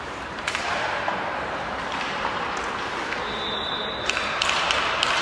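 Hockey skates scraping and carving on the ice, with sharp knocks of pucks against sticks and boards echoing in an ice arena. There is one knock about half a second in and several in quick succession near the end.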